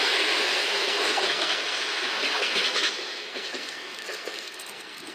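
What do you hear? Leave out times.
JR Shikoku 1000 series single-car diesel railcar pulling away from a station and passing close by. Its engine grows steadily louder as it approaches.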